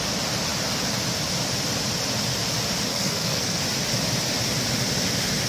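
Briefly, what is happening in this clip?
Steady rush of a small waterfall: water spilling over a stone ledge and tumbling through a rocky stream below.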